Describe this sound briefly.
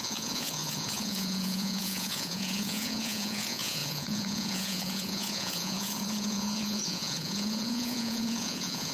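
A flying insect buzzing close by.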